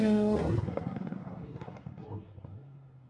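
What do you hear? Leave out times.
Rally car's engine running hard through a corner, its pitch rising as it accelerates.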